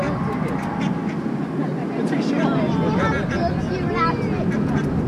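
A duck quacking, with people's voices and laughter mixed in.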